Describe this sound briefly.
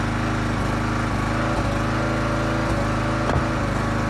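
Small gas engine of a Huskee 35-ton hydraulic log splitter running steadily while short ash blocks are split. Four sharp knocks rise above it as split pieces land in the pickup truck bed.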